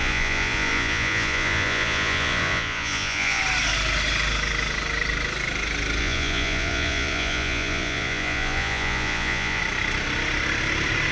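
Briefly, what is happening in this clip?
Onboard sound of an indoor go-kart being driven around the track: the kart's motor runs continuously, its pitch rising and falling as it speeds up on the straights and slows for corners, over a steady low rumble.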